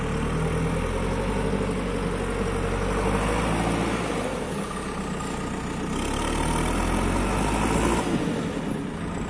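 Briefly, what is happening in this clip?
A JCB 3CX Super backhoe loader's four-cylinder diesel engine running as the machine is driven and worked, its engine speed rising and falling.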